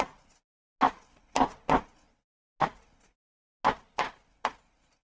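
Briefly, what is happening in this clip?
Marker pen tapping against a writing board as numbers and words are written: about a dozen short, sharp taps in irregular clusters.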